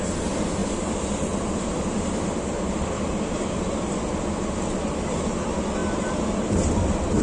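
Mercedes-Benz intercity coach at highway speed, its engine and tyre drone steady inside the passenger cabin. Two louder thumps come about six and a half seconds in, the second with a short rush of noise that fades away.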